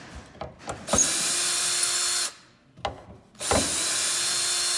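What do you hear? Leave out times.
Ryobi cordless drill-driver running screws in cedar chair slats.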